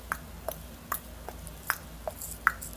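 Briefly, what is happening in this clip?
Mouth clicks made with the tongue and lips, done out of habit.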